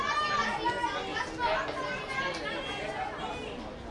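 Several voices of spectators and young players chattering and calling out at once over a youth football match, none of them clear.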